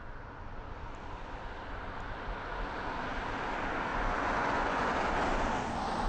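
A road vehicle passing by. Its tyre and engine noise builds for about five seconds, peaks, then falls away quickly with a brief low rumble at the end.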